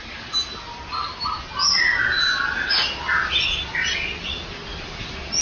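A baby monkey's high-pitched squeaks and chirps: many short calls that rise and fall in pitch, coming thick and fast from about one and a half seconds in.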